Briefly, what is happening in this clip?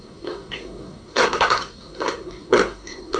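A piece of hard, dried edible clay snapping as it is bitten off.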